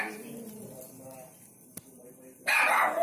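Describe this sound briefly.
A dog barking loudly several times.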